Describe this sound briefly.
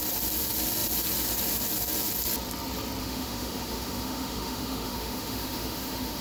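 Hot oil in a deep fryer sizzling with a steady hiss over a steady hum.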